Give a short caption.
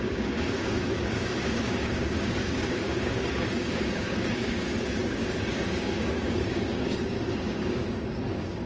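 CSX freight train of open-top cars rolling past at a grade crossing: a steady rumble with the clickety-clack of wheels over the rail joints.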